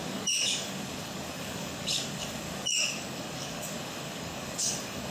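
Pet conures giving short, high-pitched squawks, four in all, the loudest about half a second in and about halfway through.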